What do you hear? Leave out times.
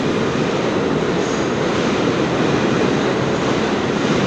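R46 subway train running past on the far track, a steady rumble of wheels on rail that grows slightly louder.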